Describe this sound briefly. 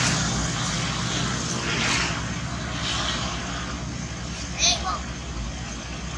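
A motor vehicle engine running.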